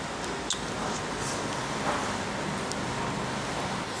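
Steady road traffic noise, with one light click of a utensil against the plastic noodle bowl under a second in.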